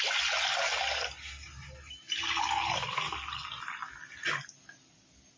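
Milk being poured from a stainless-steel tumbler into a steel pot, in two pours: one at the start and a second about two seconds in. A single light knock of the tumbler follows.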